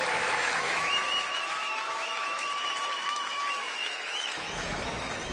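Audience applauding, dying away steadily over a few seconds, with a faint high held tone through the middle.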